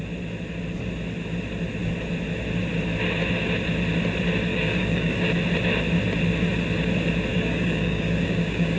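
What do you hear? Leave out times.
Steady static hiss with a low hum from a Motorola HT1250 handheld radio's speaker, with no voice on the channel.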